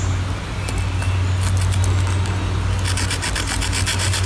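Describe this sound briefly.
Victorinox Fieldmaster Swiss Army knife's small wood saw rasping across a stick of fatwood in rapid short back-and-forth strokes, grinding it into sawdust, in several runs with short pauses between.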